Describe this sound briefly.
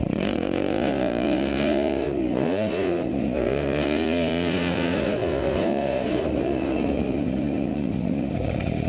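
Yamaha YZ250F single-cylinder four-stroke motocross engine ridden hard, revving up and dropping back over and over as the rider works the throttle and gears.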